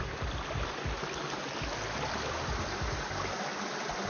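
Shallow rocky creek trickling steadily, with an uneven low rumble on the microphone.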